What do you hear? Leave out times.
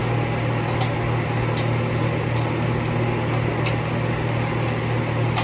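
Small metal clicks and clinks as a ceiling fan blade's metal bracket and screws are worked loose from the fan's motor housing.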